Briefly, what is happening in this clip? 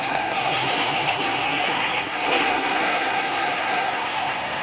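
A car door thumps shut.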